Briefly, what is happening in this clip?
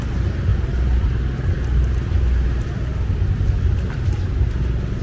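Steady low rumble of an outdoor street ambience: road traffic mixed with wind on the microphone.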